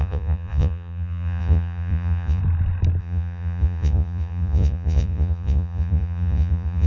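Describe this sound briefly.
Mountain bike rattling and clattering over a rough dirt trail on a fast descent, with many sharp knocks from the bumps over a constant low rumble of wind on the camera microphone.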